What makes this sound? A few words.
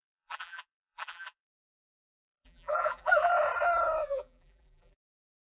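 rooster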